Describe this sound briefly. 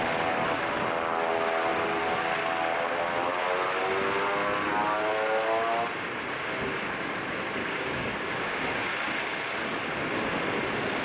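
A Piper PA-31 Navajo's twin piston engines and propellers running at power, blowing snow off the airframe.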